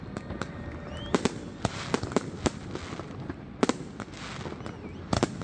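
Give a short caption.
Fireworks display.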